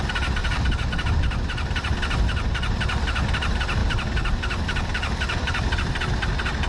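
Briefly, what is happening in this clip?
Suzuki RF600 inline-four motorcycle engine running steadily as the off-road buggy drives, with a heavy low rumble and a fast, regular ticking over it.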